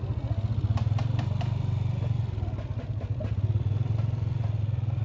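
Motorcycle engine running at low speed: a steady low drone, with a quick run of sharp clicks about a second in.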